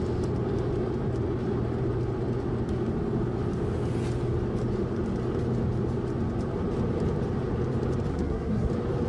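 Car driving along a road: steady low rumble of engine and road noise.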